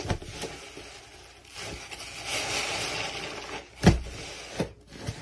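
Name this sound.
soap paste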